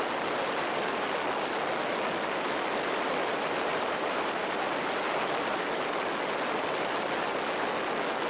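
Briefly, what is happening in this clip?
Steady rush of airflow over the microphone of a camera mounted on a flying MFD Crosswind Nimbus Pro RC plane, mixed with the even whir of its twin electric motors and propellers; level and pitch stay constant throughout, as in cruising flight.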